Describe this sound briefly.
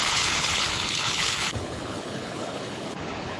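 Rushing river water.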